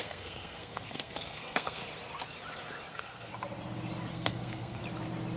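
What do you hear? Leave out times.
Footsteps crunching and snapping through twigs and leaf litter in woodland, as short irregular clicks, over a steady high insect drone with a few bird chirps.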